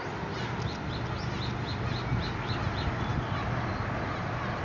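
A bird calling in a quick run of short, high, falling notes, about five a second, from about a second in to about three seconds in, over steady outdoor background noise.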